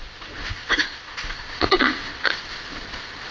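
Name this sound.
fishing reel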